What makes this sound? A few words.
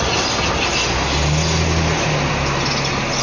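birds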